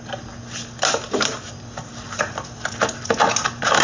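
Allen screws being worked out of a Nissan V6 engine's top cover with an Allen key, then the cover lifted off: a string of light clicks, scrapes and rattles, the loudest about four seconds in.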